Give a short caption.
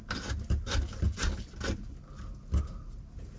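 Handling noise of cables and connectors being worked at the jacks of a Garmin AIS 800 transceiver as the VHF antenna coax is plugged in.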